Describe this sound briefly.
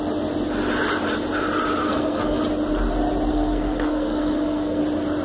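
Steady low mains hum over faint room noise.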